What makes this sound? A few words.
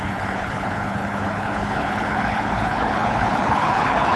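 traffic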